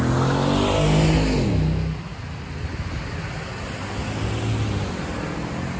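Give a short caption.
Cars accelerating across the railroad crossing as the traffic moves off.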